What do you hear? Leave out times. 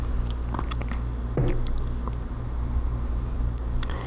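Close-up mouth sounds: soft wet clicks and smacks.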